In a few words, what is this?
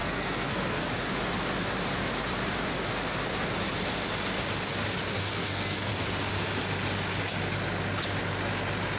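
river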